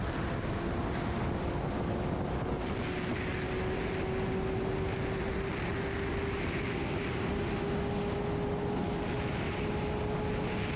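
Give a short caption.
Wind rushing over the microphone of a sport motorcycle riding at highway speed, a loud steady roar.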